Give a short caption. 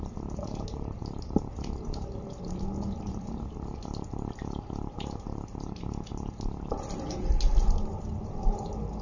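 Running water, muffled, with fine irregular splashing.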